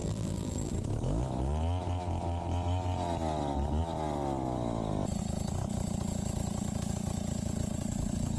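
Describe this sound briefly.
Two-stroke chainsaw revved up and down in several bursts, dropping back toward idle between them.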